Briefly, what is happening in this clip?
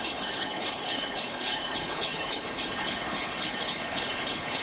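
Riding in an open-air coach of a slowly moving heritage train: steady rumble and wheel noise.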